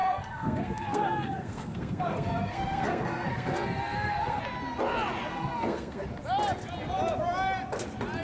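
Several voices at a soccer game shouting and calling out over one another, high-pitched and with no clear words.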